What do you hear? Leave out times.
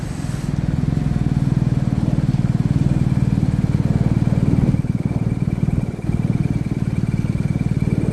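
Diesel train engine idling with a steady low hum.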